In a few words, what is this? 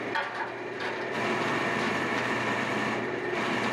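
machine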